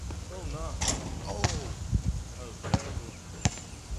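Basketball bouncing and striking on an outdoor court after a jump shot: about five sharp thuds, half a second to a second apart, starting about a second in.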